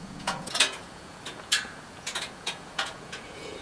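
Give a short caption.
Irregular light clicks and knocks, about a dozen.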